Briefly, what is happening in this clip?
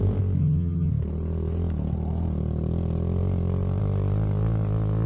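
Kawasaki Z125 Pro's single-cylinder 125cc four-stroke engine running under way on a dirt track, its pitch rising and falling several times with throttle and gear changes.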